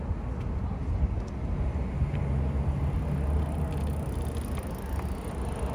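Low engine rumble of a passing motor vehicle, swelling about two seconds in and holding for most of the rest.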